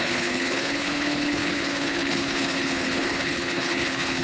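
Mini FPV quadcopter's motors and propellers running in flight, heard from on board: a steady hum whose pitch drifts slightly up and down as the throttle changes.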